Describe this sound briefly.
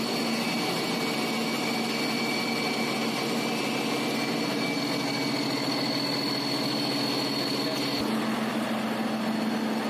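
Heavy diesel engines of a concrete mixer truck and a mobile crane idling steadily, with a thin steady whine over them.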